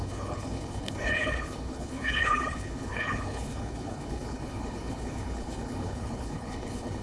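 Domestic cat meowing, five short meows about a second apart, the third and fourth loudest, then quiet apart from a steady low background hum.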